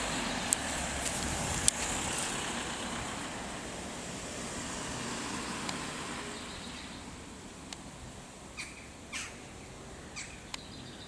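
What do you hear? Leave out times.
Road traffic noise: a vehicle passing.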